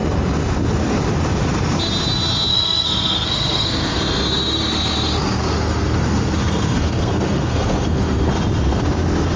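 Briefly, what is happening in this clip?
Steady road and wind noise from a moving scooter in city traffic.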